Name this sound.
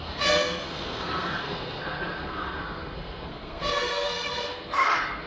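crow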